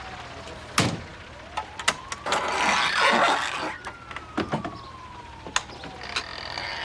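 A siren wailing slowly down, up and down again, under clicks and clunks from an ambulance's rear doors and handles being worked, with a loud clunk about a second in. A rush of noise around the middle is the loudest sound.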